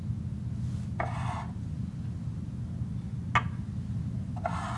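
A chess piece set down on the board with one sharp click about three and a half seconds in, between two brief soft rubbing sounds, over a steady low hum.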